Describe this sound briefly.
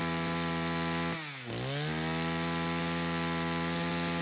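Mitsubishi TL23 23cc two-stroke brush-cutter engine running at high revs.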